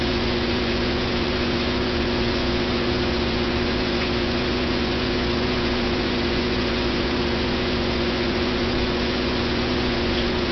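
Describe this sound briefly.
Steady hum of a few fixed tones over an even hiss, with no change and no distinct events.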